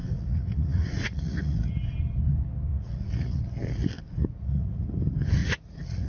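Clip-on microphone rubbing against clothing and the bed as a man lying face down shifts and lifts his upper body, giving a steady low rumble with a few sharp scrapes, about a second in and again near the end.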